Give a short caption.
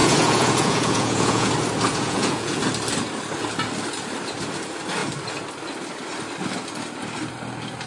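Mahindra Yuvo 275 DI tractor's diesel engine working under load as it drags a rotavator through dry soil, the engine's steady note mixed with the noise of the tines churning earth.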